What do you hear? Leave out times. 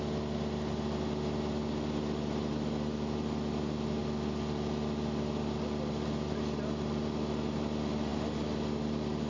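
Cessna 172's piston engine and propeller running steadily in flight, a constant drone heard from inside the cabin.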